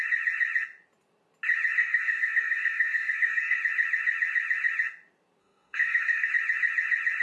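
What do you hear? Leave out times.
Built-in active-deterrence siren of a Dahua DH-HDW3549-AS-PV camera sounding, set off by its video motion detection: a loud, high warbling alarm tone in three bursts.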